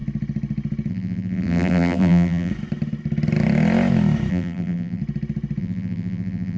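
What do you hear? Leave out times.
Honda Monkey 125's single-cylinder four-stroke engine idling through an Akrapovic slip-on muffler on the stock header pipe.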